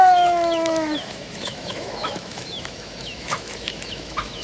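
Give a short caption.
Free-range chickens calling.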